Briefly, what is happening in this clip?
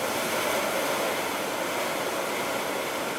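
Steady rushing noise aboard the expedition ship MS Fram under way, water and ship machinery blending into an even hiss with a faint hum.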